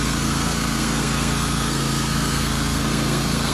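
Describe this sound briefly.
Wood-Mizer LT35 sawmill's air-cooled gasoline engine running steadily.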